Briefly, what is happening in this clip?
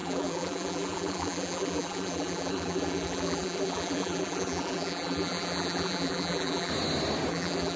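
A steady rushing noise, even throughout.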